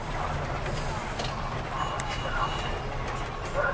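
Steady low rumble of a bus's engine and road noise heard from inside the moving bus, with faint voices in the background.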